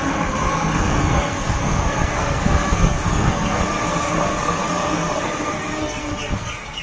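Sydney Trains Waratah double-deck electric train running past along the platform: steady rolling rumble of the wheels on the rails with a constant electric hum, easing off near the end as the last cars clear.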